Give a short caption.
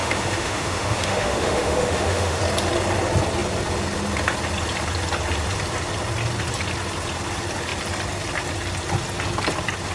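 Flour-and-egg battered chicken pieces shallow-frying in hot oil in a nonstick pan, the oil sizzling and bubbling steadily, with a few short clicks of a spatula against the pan.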